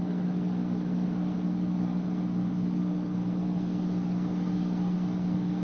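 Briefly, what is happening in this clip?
Single-engine Beechcraft Bonanza's piston engine and propeller droning steadily in the cabin in flight.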